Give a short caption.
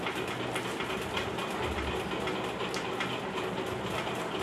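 A steady mechanical hum with a fast, uneven clatter running under it.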